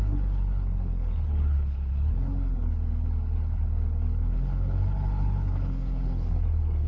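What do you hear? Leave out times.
Compact wheel loader's diesel engine running close by, its speed rising and falling as the loader lifts and carries straw bales.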